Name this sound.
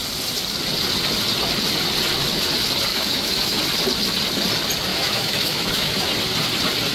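hail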